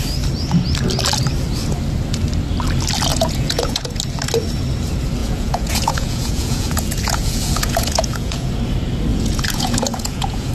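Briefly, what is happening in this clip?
Water splashing, dripping and sloshing as hands crumble and squeeze soaked sand-and-cement chunks in a tub of water, in irregular wet bursts.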